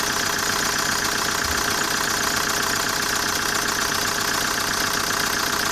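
Kia 2.9 CRDi (J3) four-cylinder common-rail turbodiesel idling steadily, with an even, rhythmic diesel clatter.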